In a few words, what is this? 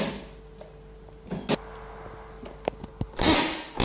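electric motor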